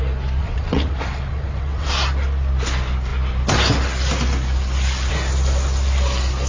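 Outdoor shower turned on with a sharp click about three and a half seconds in, then water spraying and splashing steadily over a low hum. A brief falling groan is heard at the start and a single click just over half a second in.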